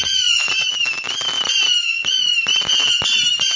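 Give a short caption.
A 750-shot firework firing small shots in rapid, continuous succession.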